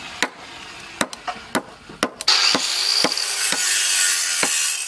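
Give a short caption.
Knife blade carving a wooden handle against a wooden plank.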